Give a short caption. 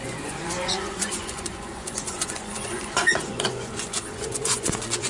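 Plastic-wrapped metal table legs with castor wheels being handled on a wooden tabletop: scattered knocks and clicks with plastic rustling.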